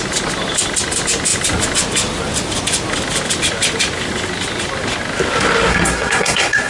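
Thin rigger brush flicking and scratching on watercolour paper, painting in grassy detail with quick short strokes: one run of strokes about half a second in and another near the end.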